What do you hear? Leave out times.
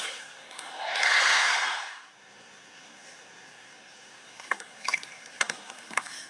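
Table tennis rally.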